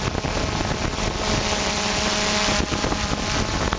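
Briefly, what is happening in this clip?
Electric motors and propellers of an FPV model aircraft running steadily, picked up by the onboard camera, with wind rushing over the microphone.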